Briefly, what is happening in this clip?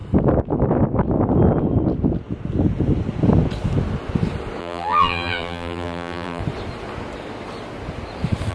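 A young child's short, high-pitched squeals.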